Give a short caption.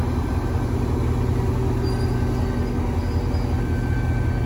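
Diesel locomotive passing close by, its engine running with a steady low drone.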